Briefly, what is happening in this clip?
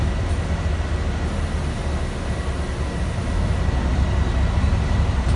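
Scania bus's engine and drivetrain running under way, heard from inside the passenger saloon.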